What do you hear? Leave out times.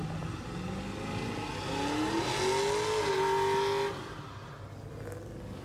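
A vehicle engine revving.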